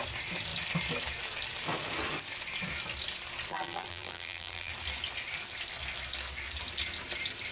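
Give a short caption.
Minced garlic sizzling in hot oil in a metal wok, a steady crackling hiss.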